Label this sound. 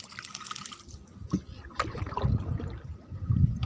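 boat paddling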